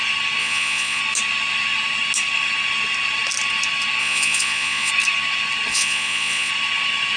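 Small 3D-printed plastic parts handled on a cutting mat, giving a few light clicks and taps, the sharpest about two seconds in, over a steady background hiss with a faint steady whine.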